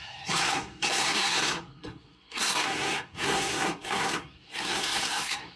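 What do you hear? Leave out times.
Cordless power driver spinning out the crossmember-to-transmission bolts in five short runs, with brief pauses between them.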